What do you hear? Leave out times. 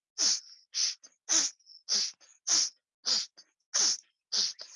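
Bhastrika pranayama breathing.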